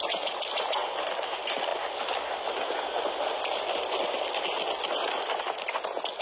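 A horse's hoofbeats on dirt as it canters circles under a rider, a run of irregular thuds over a steady hiss.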